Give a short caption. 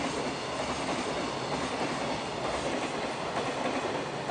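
Freight container train behind an EF210 electric locomotive passing: a continuous rumble of wheels with rapid clatter as the container wagons cross the rail joints.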